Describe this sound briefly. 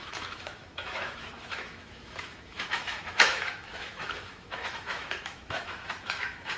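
Cardboard divider pieces of an ornament organizer being handled and slid into each other's grooves: irregular scraping and rustling with several sharp clicks.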